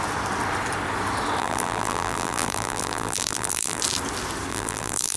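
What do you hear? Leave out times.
Knife cutting through the hard, crusty, partly burnt crust of a Dutch oven bread loaf: scattered crunching crackles.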